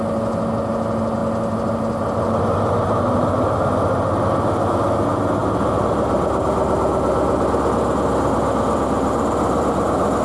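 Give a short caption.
British Rail Class 43 HST diesel power car pulling away.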